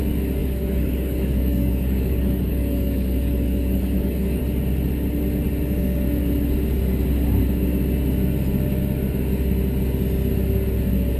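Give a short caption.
Liebherr R926 Compact excavator running steadily as it works its bucket through soil, heard from inside the cab: a continuous low engine hum with higher tones that shift and break as the arm and bucket move.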